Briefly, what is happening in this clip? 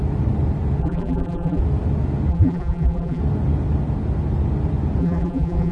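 Steady low rumble of a ship's engines heard from on deck while the ship is under way.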